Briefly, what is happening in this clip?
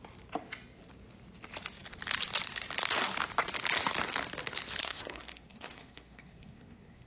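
Foil wrapper of a Topps Chrome trading-card pack crinkling and tearing as it is ripped open.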